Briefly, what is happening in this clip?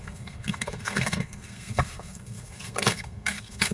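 A deck of oracle cards being shuffled by hand: faint, irregular rustles and light taps as the cards slide and knock together.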